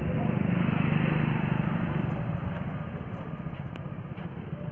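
A motor vehicle's engine running close by, growing louder about a second in and then fading away.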